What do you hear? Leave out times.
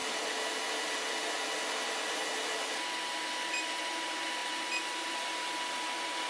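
Elegoo Neptune 4 Plus 3D printer's fans running with a steady whirr and a faint high whine while filament is loaded into the hot print head.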